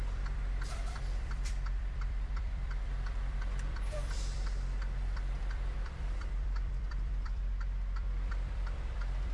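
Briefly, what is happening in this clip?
Semi truck's diesel engine idling, heard from inside the cab as a steady low hum with a fast, even light ticking over it.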